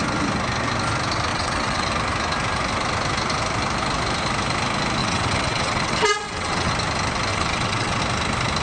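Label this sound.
bus engine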